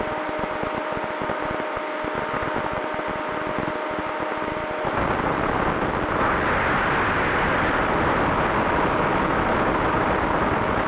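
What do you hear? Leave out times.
Brushless electric motor and propeller of an RC plane (a Turnigy XP 3536 1000 kV outrunner) running steadily in flight, a whine with several steady tones, heard through the onboard camera.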